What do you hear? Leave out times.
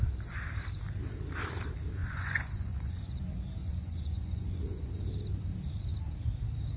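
Steady high-pitched chorus of insects trilling in a field, over a low rumble.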